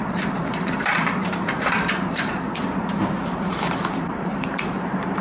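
Plastic polymer banknotes being handled, crinkling and snapping in irregular crackles and sharp clicks, over a steady low hum.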